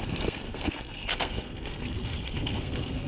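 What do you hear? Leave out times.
Wind buffeting the microphone while a mountain bike is ridden over a rough dirt trail, with scattered sharp clicks and knocks from the bike over bumps.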